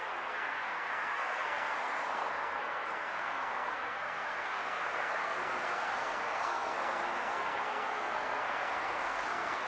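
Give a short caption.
Road traffic passing close by on a bridge roadway: a steady hiss of tyres from cars.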